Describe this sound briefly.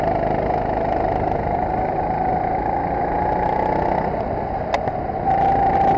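Racing kart engine at full throttle, heard from on board the kart.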